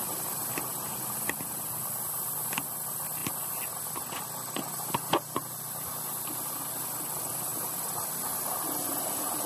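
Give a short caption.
Steady machine-like hum and hiss with a thin, high, steady whine over it, broken by a few sharp clicks.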